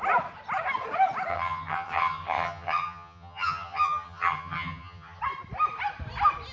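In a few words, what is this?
dog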